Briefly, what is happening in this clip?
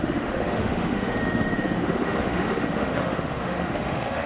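Mil Mi-14PŁ naval helicopter hovering low over water: steady rotor and twin turboshaft engine noise, with a thin high turbine whine that comes and goes.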